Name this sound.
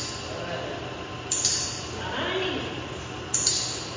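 clicker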